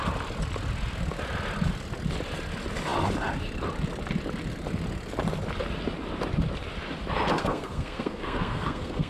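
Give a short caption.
Wind buffeting the microphone while a mountain bike rolls along a dirt trail, with rumbling tyres and scattered short knocks from the bike going over bumps.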